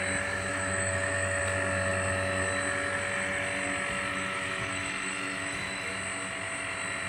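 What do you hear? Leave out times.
A steady machine hum made of several constant tones, holding level throughout with only slight wavering.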